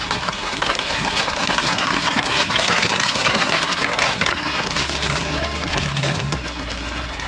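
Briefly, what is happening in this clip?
Heavy rain and splashing water pelting a Jeep's windshield and body, heard from inside the cab as a dense crackling hiss that comes on suddenly a moment in. The Jeep's engine runs low underneath.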